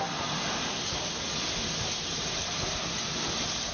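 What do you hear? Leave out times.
GWR Modified Hall 4-6-0 steam locomotive hissing steam steadily as it runs slowly into a station, over the rumble of the train on the rails.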